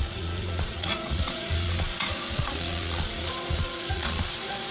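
Tomatoes stirred into frying onions in a non-stick kadai: a steady sizzle of frying, with a steel spoon scraping and clicking against the pan four or five times.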